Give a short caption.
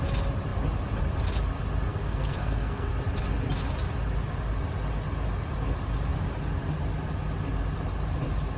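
Inside the cabin of a 1997 Nissan Diesel UA (KC-UA460HSN) route bus with a Fuji 7E body, cruising at about 50 km/h: a steady diesel engine and road rumble.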